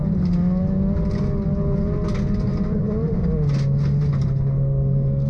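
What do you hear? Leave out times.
Ford Focus V1600 rally car's 1.6-litre engine heard from inside the cabin, held at high revs along a gravel stage.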